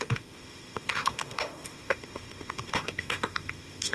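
Fingers tapping keys: about a dozen light, irregular clicks with short pauses between, as a Bible verse is looked up.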